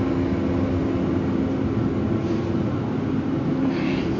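Steady mechanical hum of a running machine: a low drone holding a constant pitch.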